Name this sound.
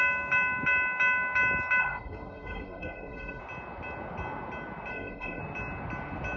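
crossing bell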